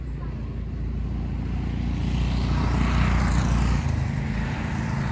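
A motor vehicle's engine running nearby. It grows louder to a peak about three and a half seconds in and then eases, as if the vehicle is passing.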